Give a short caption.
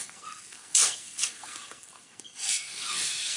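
Shovel scooping and tossing pea gravel: a few sharp gritty scrapes.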